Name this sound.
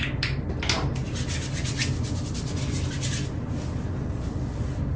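hands rubbing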